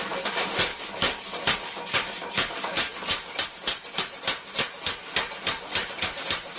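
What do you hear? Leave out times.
Homemade 80 lb spring power hammer running.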